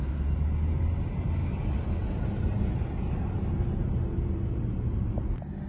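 Car driving on a freeway, heard from inside the cabin: a steady low rumble of road and engine noise. About five and a half seconds in, the rumble drops slightly and a steady low hum comes in.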